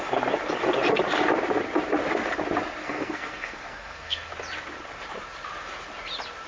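Plastic bucket scraping and clattering as it is lifted by its handle, with shoes scuffing on dry gritty dirt, lasting about three seconds. Then quieter, with a few short, faint, high bird chirps.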